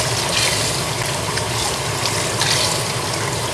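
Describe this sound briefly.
Kitchen tap running steadily onto a squid and into a bowl of water in a stainless steel sink, with small splashes as hands rinse and pull out the squid's insides under the stream.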